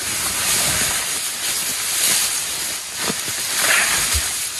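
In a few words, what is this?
wind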